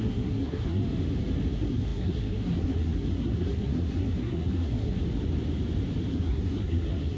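Steady low rumble of an aircraft in flight heard inside the passenger cabin: engine and airflow noise, even and unchanging.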